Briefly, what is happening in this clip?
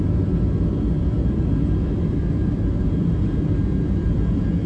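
Boeing 757-300 jet engines heard from inside the cabin over the wing, spooling up to takeoff thrust.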